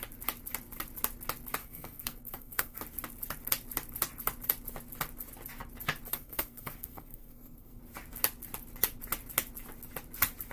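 A tarot deck being shuffled by hand: a run of quick, irregular card clicks and slaps, several a second, thinning briefly about six and a half seconds in.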